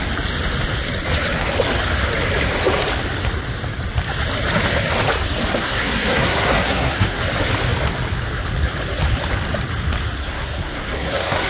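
Small waves lapping and washing in shallow lake water, with wind rumbling on the microphone. The sound drops away suddenly near the end.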